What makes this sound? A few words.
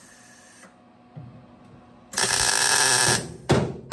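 MIG welder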